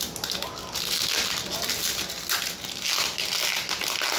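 Shiny foil wrapper of a Topps Chrome baseball card pack crinkling and tearing as it is ripped open by hand, in several short bursts.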